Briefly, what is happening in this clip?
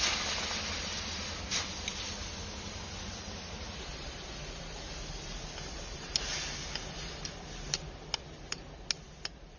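Red-hot metal ball sizzling on damp soil as the water in the ground boils off.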